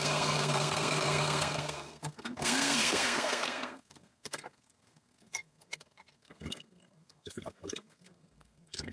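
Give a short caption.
Drill press running an end mill that cuts a pocket into a metal saxophone mouthpiece.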